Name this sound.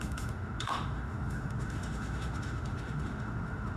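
spray bottle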